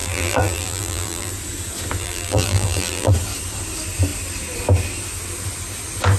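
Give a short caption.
Wooden rolling pin rolling out a stuffed paratha on a round board, with scattered short knocks and taps as the pin and board shift.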